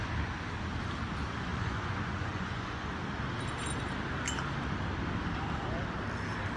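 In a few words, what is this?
river and traffic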